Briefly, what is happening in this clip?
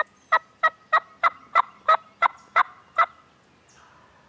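Wild turkey calling.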